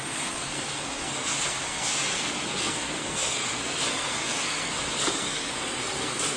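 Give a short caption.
Steel tube mill running, with steel strip feeding through its forming and guide rolls.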